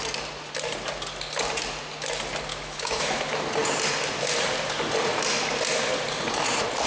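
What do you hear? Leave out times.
Wooden kinetic-sculpture mechanisms clattering with dense, irregular clicks, taps and knocks of wooden parts and strings.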